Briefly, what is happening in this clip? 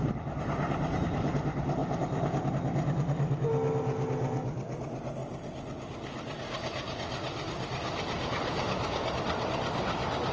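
Indian Railways WDM-3A diesel locomotive hauling a passenger train past, its ALCO engine running with a steady low throb.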